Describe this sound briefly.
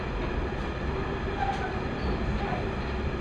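Loaded open box wagons of a mineral freight train rolling steadily past: a continuous rumble of steel wheels on rail, with scattered clicks over the rail joints and short high wheel squeaks.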